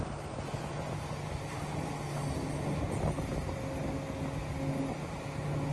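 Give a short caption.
Diesel engine of a Kobelco SK380SR excavator running, a steady pitched hum that swells and eases in level.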